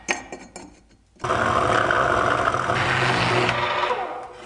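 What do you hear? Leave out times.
A few sharp metallic clinks as the parts of a cast-iron machine vise are handled.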